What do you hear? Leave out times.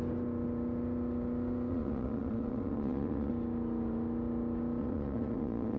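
Jet boat's GM LS V8 engine running steadily at speed.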